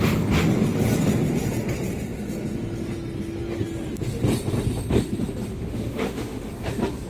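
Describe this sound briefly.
Rumble and wheel clatter of an Indian Railways goods train of open-top wagons passing close by on the adjacent track, heard from a moving passenger train.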